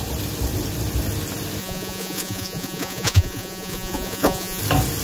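Sliced button mushrooms sizzling in hot oil in a frying pan with sautéed shallots and garlic, stirred with a wooden spoon. A steady hiss with a few light knocks in the second half.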